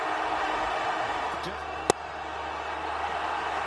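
Steady crowd noise in a cricket stadium, with a single sharp crack of bat striking ball about two seconds in.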